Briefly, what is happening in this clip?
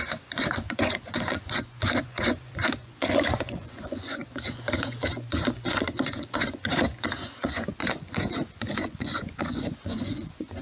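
Rapid, irregular light clicking and rattling of small hard parts being handled.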